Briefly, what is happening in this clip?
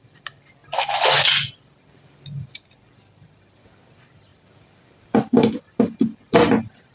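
Screwdriver and screws working against a flat-screen TV's sheet-metal chassis.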